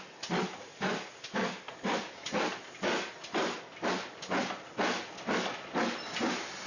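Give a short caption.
GWR 'Manor' class two-cylinder 4-6-0 steam locomotive 7812 'Erlestoke Manor' starting away with a train, its chuffing exhaust beats quickening steadily as it accelerates.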